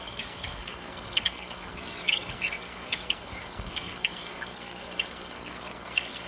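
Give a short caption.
An insect trilling steadily at a high pitch, with many short, high chirps scattered through it and a few soft low rumbles.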